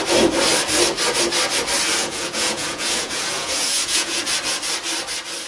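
Scrub sponge rubbed hard back and forth on a stainless steel stovetop, an even run of quick scratchy strokes, scouring off the last baked-on grease spots loosened by oven cleaner.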